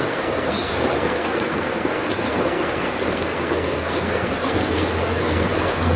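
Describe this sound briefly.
River water rushing steadily.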